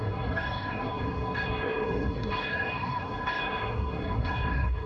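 Church bells ringing in the tower, struck about once a second, each strike ringing on over the last, with a low rumble underneath.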